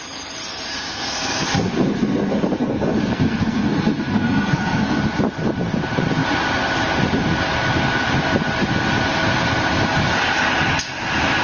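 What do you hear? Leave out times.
SEPTA Silverliner II electric multiple-unit train passing close by: a continuous rush of wheel and rail noise.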